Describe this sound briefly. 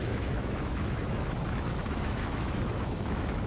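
Steady rush of airflow buffeting the microphone of a camera mounted on the outside of a sailplane gliding in to land, heavy and rumbling in the low end, with no engine note.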